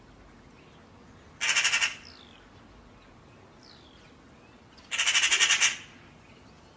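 Eurasian magpie chattering: two short bursts of its harsh, rapid rattle, the second a little longer, with faint small-bird chirps between.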